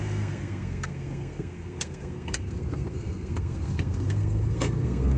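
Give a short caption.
Car engine and road rumble heard from inside the cabin while driving.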